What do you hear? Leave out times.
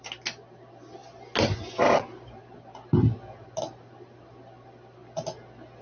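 Scattered clicks and knocks of things being handled on a desk, a few sharp ones and some heavier thuds.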